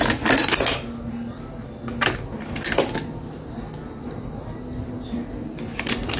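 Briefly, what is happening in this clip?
Tools being handled and set in and out of a tool bag: scattered clicks, knocks and light metal clinks, with a few louder clusters of rattling. Among them are a cordless impact driver and a tape measure turned over in gloved hands.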